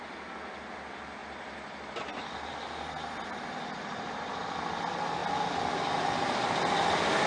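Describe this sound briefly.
Class 150 Sprinter diesel multiple unit pulling away from the platform, its underfloor Cummins diesel engines running and growing steadily louder as the carriages pass close by.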